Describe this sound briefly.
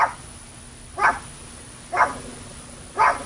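Shetland sheepdog barking repeatedly at cattle across the fence.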